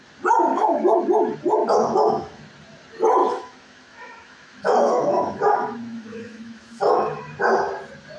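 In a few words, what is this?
dog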